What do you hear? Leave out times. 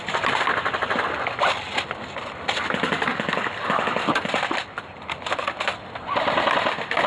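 Airsoft guns firing on full auto in short bursts: rapid mechanical rattling volleys of BB shots, several of them one after another.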